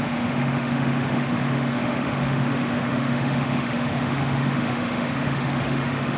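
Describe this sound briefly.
Steady low mechanical hum over a constant hiss, with two low tones, the lower of which flickers in and out.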